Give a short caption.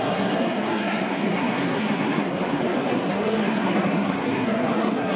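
A full field of NASCAR stock cars' V8 engines running together around the oval, a loud, steady, dense drone.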